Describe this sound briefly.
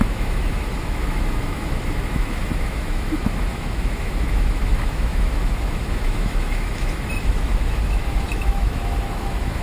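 Steady rushing outdoor noise with a heavy low rumble and no clear separate events.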